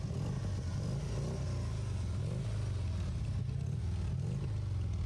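Motorcycle engine running loud with a deep, pulsing rumble that rises and falls slightly as it is revved.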